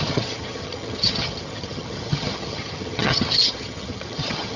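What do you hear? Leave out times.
Footsteps of boots on a gritty concrete path.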